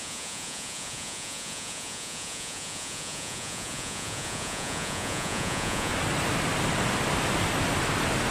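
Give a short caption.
Waterfall rushing as a steady, even wash of falling water.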